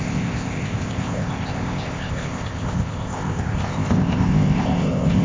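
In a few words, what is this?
motorcycle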